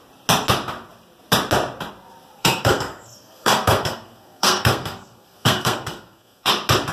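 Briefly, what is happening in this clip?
A ball is struck with an open palm and driven against a wall in a volleyball hitting drill.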